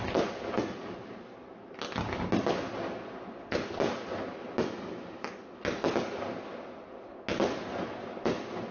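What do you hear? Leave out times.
Aerial fireworks bursting in the sky.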